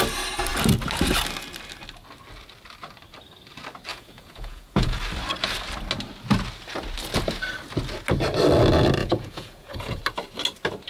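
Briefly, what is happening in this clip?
Intermittent handling sounds of bamboo and rattan: knocks, clatter and rustling in separate bursts with quiet gaps between, starting with a pole working in the water as a bamboo raft is pushed along.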